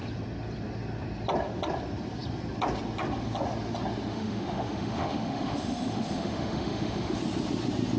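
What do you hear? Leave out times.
An old Choshi Electric Railway train pulls slowly into a platform.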